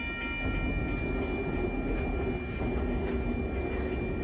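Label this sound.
freight train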